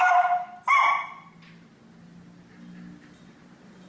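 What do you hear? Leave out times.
Beagle barking at another dog that holds her toy.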